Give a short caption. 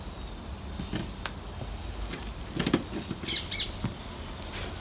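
Scattered footsteps, clicks and light knocks as a motorcycle is pushed across a concrete driveway and mounted, over a low steady background rumble.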